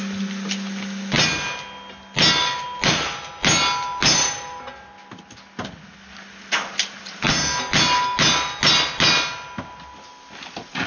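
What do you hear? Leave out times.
Gunfire on a cowboy action shooting stage: a string of about five pistol shots, a pause, about six more shots at a quicker pace.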